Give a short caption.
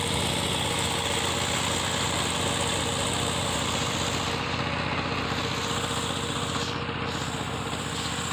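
Single-cylinder diesel engine of an ACI two-wheel power tiller running steadily under load while tilling a flooded paddy field.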